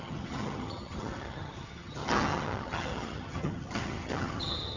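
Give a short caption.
A squash rally: the ball cracking off rackets and the court walls several times, with echo in the court, and sneakers squeaking on the wooden floor between shots.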